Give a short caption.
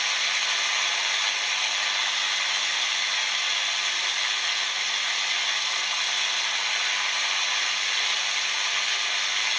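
Electric arc at the tip of an electrode in a cup of salt water, hissing and sputtering steadily with a low electrical hum as the released gas burns in a flame.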